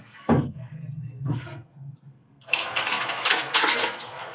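Carrom striker flicked into the pieces: a sharp clack about half a second in and another about a second later, then a denser stretch of clicking and rattling in the second half.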